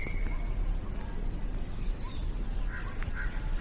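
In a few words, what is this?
cricket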